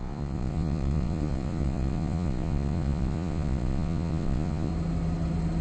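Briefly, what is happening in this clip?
Two-stroke V12 diesel engine of an M62-class diesel locomotive running with a steady low drone while shunting slowly.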